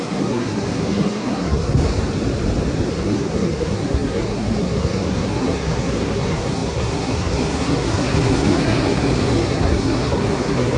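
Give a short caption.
Atlantic surf washing steadily onto a sandy beach, with wind rumbling on the microphone.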